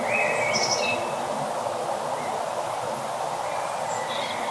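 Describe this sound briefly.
Evening ambience: short bird chirps and calls come and go over a steady background rush.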